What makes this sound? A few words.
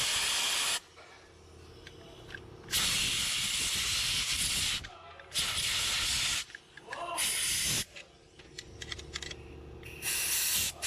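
air blow gun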